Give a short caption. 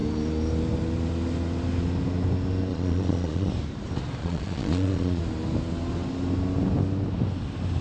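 BMW K1300S motorcycle's inline-four engine slowing for a junction.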